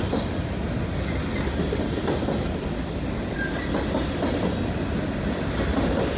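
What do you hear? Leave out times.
Freight train of covered hopper cars rolling past close by: a steady rumble of wheels on rail with frequent clicks as the wheels cross rail joints.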